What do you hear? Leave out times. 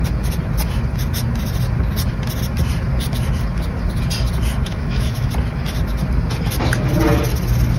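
Graphite pencil scratching over sketchbook paper in many short, quick shading strokes, over a steady low hum.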